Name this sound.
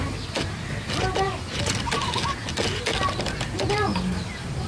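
food cutting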